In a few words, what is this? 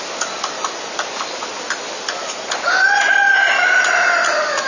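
rooster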